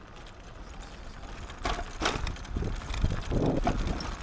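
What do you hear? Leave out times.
A small motorbike riding along a bumpy dirt road.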